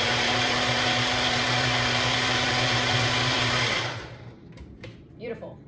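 Small personal blender blending yogurt, chopped apple and cinnamon: a steady motor whir that stops about four seconds in and quickly winds down.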